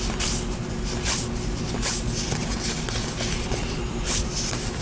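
Trading cards handled and flipped through by hand: a series of soft, short rustles, about one or two a second, with a sharper click late on over a faint steady hum.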